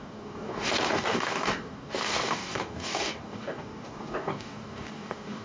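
Heavy red and black battery cables being pulled through, rubbing and scraping as they drag: one long rustling pull about half a second in, then two shorter ones.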